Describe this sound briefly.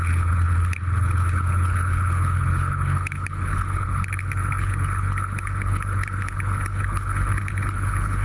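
2006 Yamaha Rhino 660's single-cylinder four-stroke engine running at a steady low idle, picked up by a hood-mounted camera.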